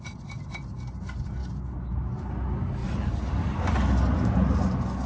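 Light metal clicks of the pressure-plate bolts and socket being handled, then a low rumble that swells and fades, loudest about four seconds in.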